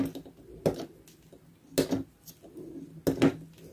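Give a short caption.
Flush cutters snipping excess component leads off a soldered stripboard.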